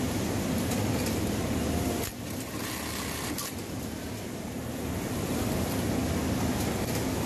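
Steady mechanical hum of a garment workshop: industrial sewing machines and their motors running, dipping briefly about two and a half seconds in.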